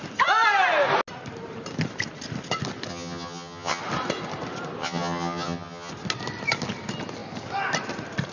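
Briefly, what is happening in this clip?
Badminton rally: rackets striking the shuttlecock in sharp clicks, with shoes squeaking on the court mat.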